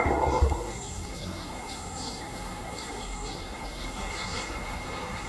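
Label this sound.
dog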